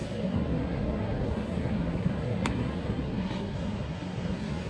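Steady low rumble of interstate traffic, with two sharp light clicks, one just after the start and one about halfway through.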